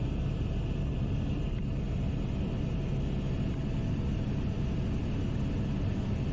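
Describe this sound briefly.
Helicopter in flight heard from inside the cabin: a steady, loud drone of engine and rotor with a few constant whining tones above it.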